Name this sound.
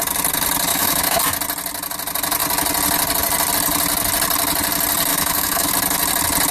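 punch register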